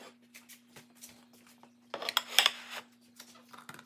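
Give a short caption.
Irregular kitchen handling sounds: knocks and clicks of plates and utensils being moved and set down on a table, with a few louder short scraping or rustling sounds.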